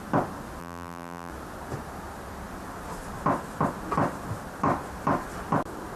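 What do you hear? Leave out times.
Kitchen knife chopping on a plastic cutting board.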